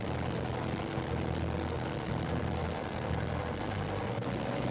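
Race car engine running steadily at a constant low speed, a loud, unbroken engine noise with no revving or pass-by.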